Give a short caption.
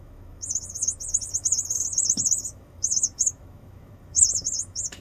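A bird's high, fast-warbling chirps.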